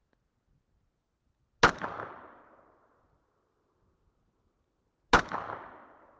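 Two shots from a Glock 29SF pistol in 10mm Auto, about three and a half seconds apart, each followed by an echo that fades over about a second.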